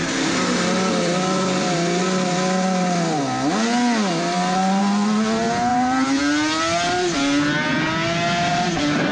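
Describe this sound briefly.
Suzuki RG500 square-four two-stroke engine heard onboard, accelerating hard and shifting up through several gears, the revs climbing in each gear and dropping at each shift.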